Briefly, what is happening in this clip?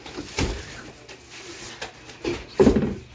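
Knife cutting and tearing through the cardboard of a large shipping box.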